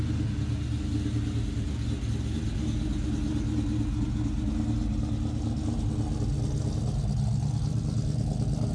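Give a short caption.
Supercharged V8 of a 2003 Ford Mustang Mach 1 idling steadily at about 1,000 rpm while it warms up after being started.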